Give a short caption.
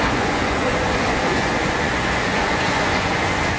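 Metro station escalator running: a steady, even rumble with no distinct knocks or tones.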